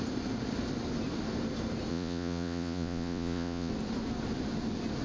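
SEPTA Route 10 subway-surface trolley running on its rails: a steady, loud rumble with a constant low hum under it.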